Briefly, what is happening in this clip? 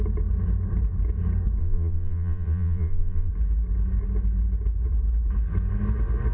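Honda Civic's four-cylinder engine heard from inside the cabin at race pace.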